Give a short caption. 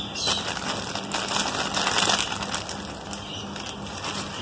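Clear plastic bag of plastic aquarium air volume-control valves crinkling and rustling as it is squeezed and turned in the hands.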